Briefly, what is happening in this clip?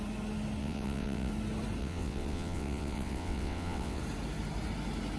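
Kobelco SK200 hydraulic excavator's diesel engine running steadily as the bucket digs mud.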